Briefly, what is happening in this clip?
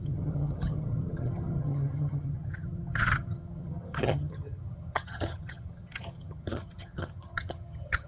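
A person chewing and biting crunchy snack food close to the microphone, with irregular sharp crunches.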